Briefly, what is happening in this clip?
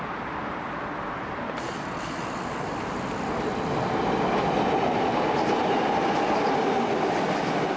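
Seoul Metro Line 2 electric trains running across a railway bridge.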